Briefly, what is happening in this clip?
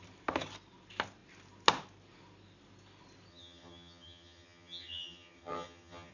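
A metal spoon knocking against a plastic bowl and plate while stuffing is scooped onto bread.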